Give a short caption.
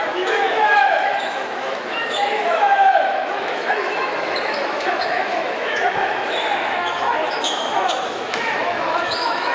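A basketball bouncing on a hardwood gym floor, with short sharp knocks scattered throughout, over the steady chatter of a crowd of spectators in a gymnasium.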